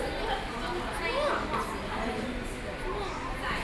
Yancheng, Kaohsiung - MRT station platforms
Waiting for the MRT, Sony PCM D50 + Soundman OKM II